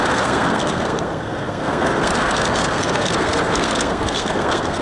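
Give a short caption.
Wind rushing over the microphone of a camera carried aloft by a kite.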